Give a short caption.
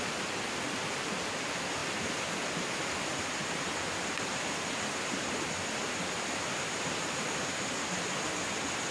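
Small mountain stream running over stones, a steady rush of water.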